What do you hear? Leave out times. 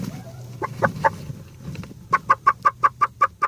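Domestic hen clucking.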